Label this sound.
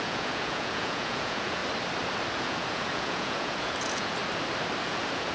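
ambient noise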